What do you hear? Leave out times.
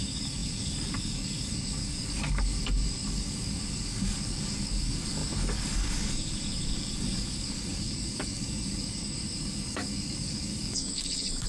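Insects, likely crickets, chirping steadily in the background, with scattered light clicks and knocks of small items being handled on a table.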